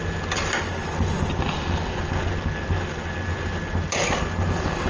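Metal spatula stirring grated carrots in a light kadhai: soft clicks about half a second in and a sharp clack of the spatula against the pan about four seconds in, over a steady low hum.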